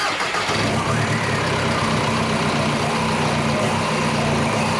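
2002 Volkswagen Jetta TDI's 1.9-litre four-cylinder turbodiesel starting up abruptly and settling into a steady idle. This is its first run after a radiator replacement, with the cooling system not yet fully bled.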